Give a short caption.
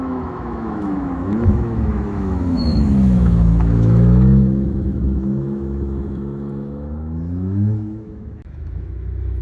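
Maserati MC20's twin-turbo V6 revving repeatedly, its pitch sweeping up and down.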